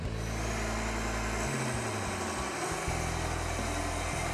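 Case IH MX305 tractor's diesel engine running steadily, with a thin high whine that climbs during the first second and then holds.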